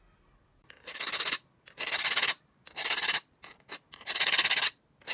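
Flat metal file worked over the steel handle of a pair of needle-nose pliers: about five firm filing strokes, roughly one a second, starting about half a second in, with a couple of short light strokes in between.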